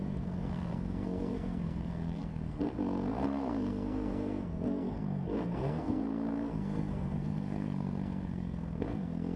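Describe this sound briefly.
Motocross bike engine at full ride, revving hard and shifting through the gears, its pitch climbing and dropping again and again as the throttle opens and closes.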